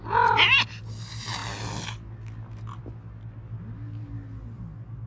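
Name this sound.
cat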